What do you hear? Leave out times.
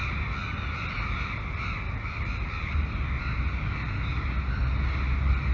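A large flock of crows cawing and calling together in the treetops, a continuous noisy din of many overlapping voices.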